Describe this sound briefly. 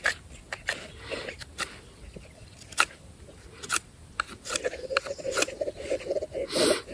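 Knife blade shaving and scraping a forked wooden stick.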